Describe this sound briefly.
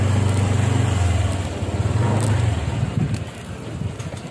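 Small motorcycle engine running steadily as the bike rolls along.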